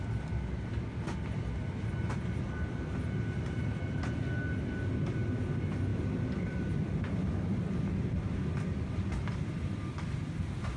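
Steady low rumble of cabin air in a parked Boeing 737-800, with scattered light knocks and clicks as someone walks up the aisle.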